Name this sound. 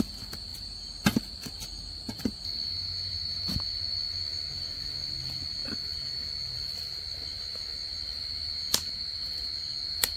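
insect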